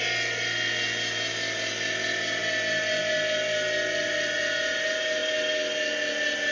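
Bench grinder motor and wheel spinning down after being switched off, a steady whine that slowly falls in pitch.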